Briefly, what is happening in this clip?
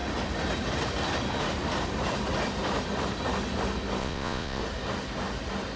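Freight cars of a long mixed manifest train rolling past, their steel wheels clacking over the rail joints in a quick, uneven rhythm over a steady rumble.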